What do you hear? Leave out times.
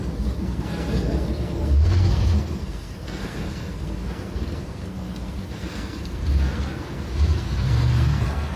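Street traffic ambience.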